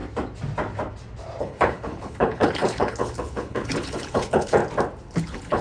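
A cleaver chopping on a wooden board: rapid, even knocks, about four or five a second, with a brief pause about a second in.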